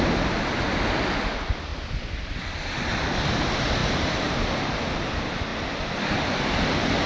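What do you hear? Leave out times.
Small sea waves breaking and washing up a sandy beach.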